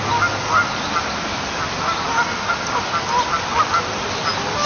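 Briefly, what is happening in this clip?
Newly hatched mute swan cygnets peeping.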